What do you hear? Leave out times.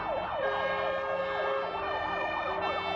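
Sirens and air horns of several fire engines driving past in a line.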